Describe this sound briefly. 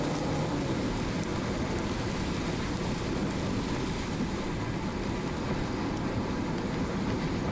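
Rain and wind with a steady low rumble.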